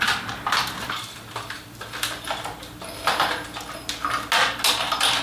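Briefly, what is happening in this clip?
Plastic toy grabber with robot-hand jaws being worked: a string of irregular sharp plastic clicks and clacks as its trigger is squeezed and the hands snap open and shut.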